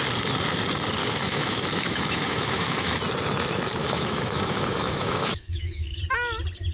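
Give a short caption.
Birds chirping over a faint outdoor hush.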